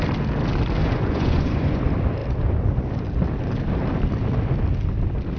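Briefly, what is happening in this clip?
Mountain bike rolling fast down a dirt trail: wind rushing over the camera's microphone, tyres crunching on the dirt, and scattered rattles and knocks from the bike over bumps.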